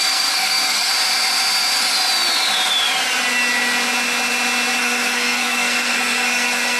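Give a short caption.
Makita CL282FD 18V cordless stick vacuum with a brushless motor, switched on and running with a steady high whine.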